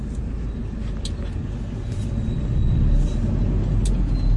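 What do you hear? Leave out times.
Road and engine rumble inside a moving passenger van.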